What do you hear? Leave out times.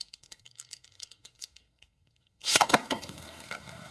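A Caynox C3 Beyblade top spinning on a plastic stadium floor.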